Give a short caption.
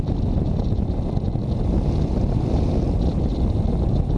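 Airflow buffeting the microphone of a hang glider in flight, a loud, steady rush.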